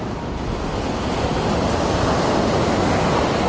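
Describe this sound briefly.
Sea surf breaking on a beach.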